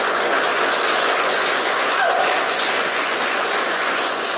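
Congregation applauding, a dense patter of clapping that slowly dies down, with one short call from a single voice about two seconds in.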